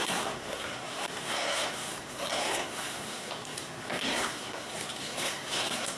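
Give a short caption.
A razor blade clamped to a wooden block slicing through the edge of a goat-skin rawhide drum head as the block is slid along the tabletop: irregular scraping and rubbing, with some sharp ticks now and then.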